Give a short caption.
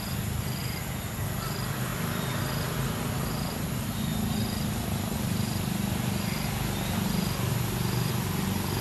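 Outdoor ambience: a steady low rumble.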